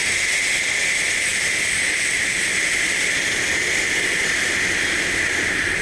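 A person making the qigong liver healing sound "shu": one long whispered "shhh" breathed out, starting abruptly and held for about seven seconds, easing off slightly near the end.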